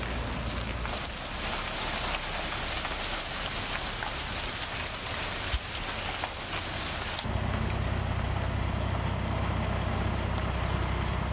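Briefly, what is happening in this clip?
Heavy truck's diesel engine running at low revs as the tractor-semitrailer with its long load moves slowly, under a steady hiss.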